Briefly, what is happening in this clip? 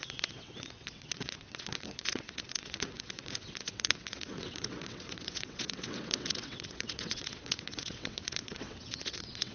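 Wood fire crackling and popping, with small birds chirping in the background.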